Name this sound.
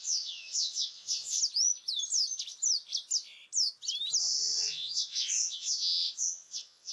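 songbird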